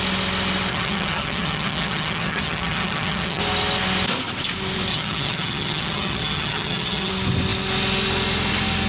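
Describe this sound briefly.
Diesel engines of a transit mixer truck and a truck-mounted concrete pump running steadily under load, with wet concrete sliding down the mixer's chute into the pump hopper; the engine note shifts slightly a couple of times.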